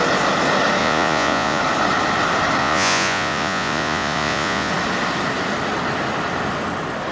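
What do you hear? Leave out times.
Diesel engines of semi-trucks running as tractor-trailers move slowly past.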